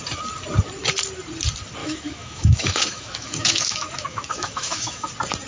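Chickens clucking, with scattered clicks and rustles throughout.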